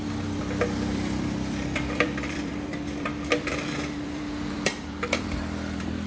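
Large metal ladle stirring sugar into a huge pot of boiling tea, knocking against the pot with several sharp metal clanks at irregular intervals, over a steady low hum.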